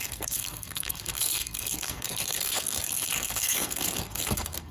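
A Pokémon card booster pack's foil wrapper being crinkled and torn open by hand: a run of dense crackling that stops near the end.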